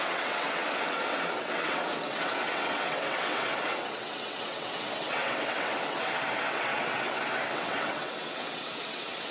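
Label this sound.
machinery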